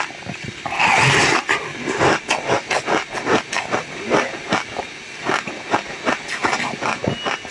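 Close-miked chewing and mouth sounds of someone eating a soft bun: a quick run of wet, smacking clicks, with a louder, noisier burst about half a second in.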